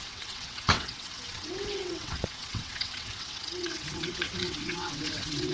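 Flour-coated chicken drumsticks deep-frying in hot oil in an aluminium pot: a faint, steady sizzle with fine crackles. A sharp knock sounds about half a second in.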